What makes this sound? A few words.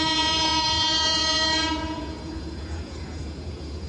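train horn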